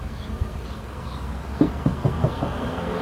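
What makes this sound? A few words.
hum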